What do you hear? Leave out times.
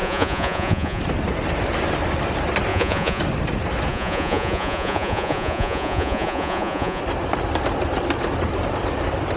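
Two 12¼ inch gauge miniature steam locomotives hauling a passenger train: a steady running rumble with a dense patter of clicks and clatter from wheels and rails.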